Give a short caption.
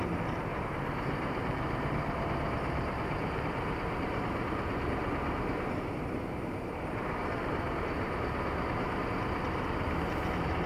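Car being driven: steady engine and tyre noise on the road.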